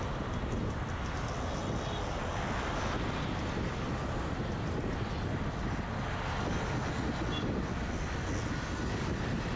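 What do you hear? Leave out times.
Steady road and traffic noise from a vehicle driving through city traffic: a continuous rushing drone, heaviest in the low end, that holds level throughout.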